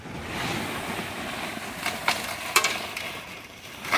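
Gem ore dirt and gravel pouring out of a woven sack onto a wire-mesh sifting screen: a steady hiss of sliding dirt, broken by a few sharp clicks of stones landing.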